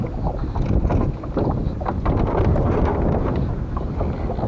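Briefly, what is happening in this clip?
Wind buffeting the microphone over the low rumble of a small boat on the water, with irregular knocks and rubbing as a rope is hauled in hand over hand over the side and coiled into the boat.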